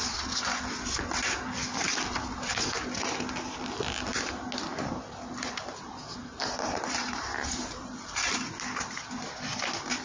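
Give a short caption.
Thin origami paper handled and folded close up: irregular crinkling and rustling, with sharp crisp clicks as creases are pressed in.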